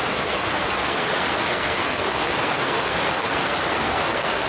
野銀港澳, Jivalino - Waves and tides
Sound of the waves, Waves and tides
Zoom H6 +Rode NT4
29 October, ~14:00